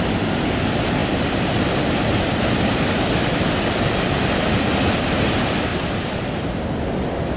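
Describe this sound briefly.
Water cascading over a stepped concrete weir and gushing from a drain outlet into the river: a loud, steady rush of falling water.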